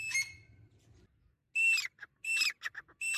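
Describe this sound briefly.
Grey francolin (teetar) calling.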